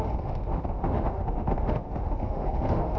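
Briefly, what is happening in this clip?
Mazda MX-5 Miata's four-cylinder engine heard from inside the open-top cockpit.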